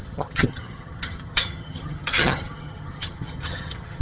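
Metal garden gate being unlatched and swung open: a series of short metal clicks and knocks.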